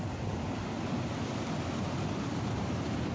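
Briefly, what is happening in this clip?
Steady rush of Basaseachi Falls and its river: an even, unbroken hiss of falling and running water.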